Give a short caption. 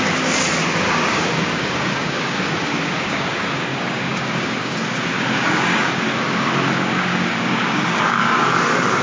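Steady hum of road traffic, an even wash of passing cars.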